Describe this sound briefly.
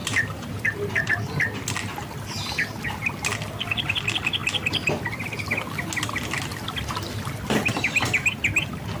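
Small birds chirping in the background in rapid, repeated trills.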